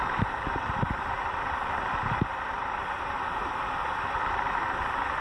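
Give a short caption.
Steady road-traffic noise, with irregular low thumps scattered throughout.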